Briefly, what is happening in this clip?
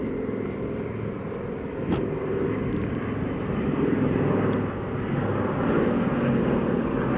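Two Douglas C-47 Dakotas' twin radial piston engines droning as the pair fly past in formation.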